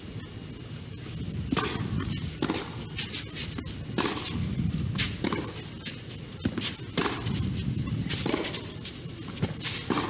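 Tennis ball struck back and forth by rackets in a baseline rally: a series of sharp hits, about seven, roughly one every second to second and a half.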